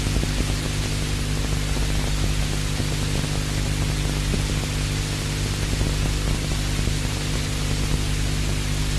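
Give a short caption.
Steady hiss with a low electrical hum and nothing else: noise of an old recording whose soundtrack is otherwise empty.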